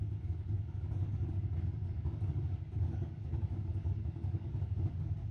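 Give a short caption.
Engine running with a steady, deep rumble.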